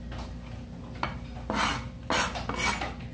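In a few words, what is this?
knife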